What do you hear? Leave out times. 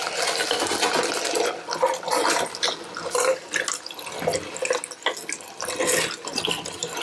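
Manual No. 22 meat mincer being hand-cranked, with wet squelching and crackling as meat is forced through the plate. Its grinding runs for most of the first two-thirds, pauses.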